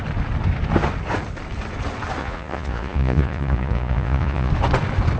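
Wind rumbling on the microphone while a mountain bike rolls over a rough trail, with a few knocks and rattles from the bike and its tyres hitting stones.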